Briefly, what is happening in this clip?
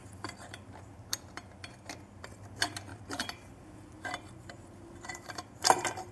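Metal exhaust parts clinking and knocking by hand as a stainless head pipe and its flange are fitted into a motorcycle cylinder head's exhaust port: irregular light clicks and clinks.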